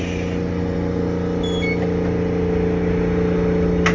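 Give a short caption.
Streetcar in motion, heard from inside the car: a steady electrical hum from its equipment over a running rumble, with scattered sharp clicks and knocks from the wheels on the track.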